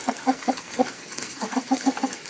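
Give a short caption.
A flock of domestic hens clucking in short, repeated calls while they feed, with many quick taps of beaks pecking at grain on the ground.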